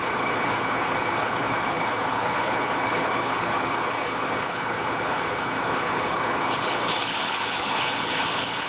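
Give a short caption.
Large circular sawmill blade spinning with its belt-driven power unit running steadily.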